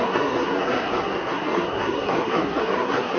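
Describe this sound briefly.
New York City Subway train running past on curved elevated track, its steel wheels squealing in a steady high tone and clicking over the rail joints.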